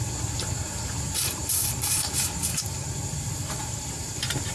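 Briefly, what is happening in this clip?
Crickets chirring steadily.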